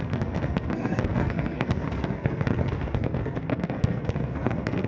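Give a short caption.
Aerial fireworks display.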